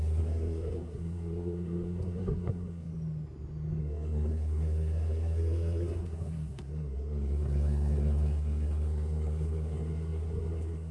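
Old Detroit Diesel truck engine pulling on the highway, heard from inside the cab. Its steady note twice dips briefly and picks back up, with a thin high whine rising and falling above it.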